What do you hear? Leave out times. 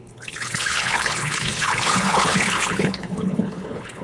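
Water poured from a glass pitcher into a kitchen sink.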